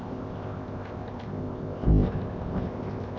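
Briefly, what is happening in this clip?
Sea kayak being paddled through choppy sea.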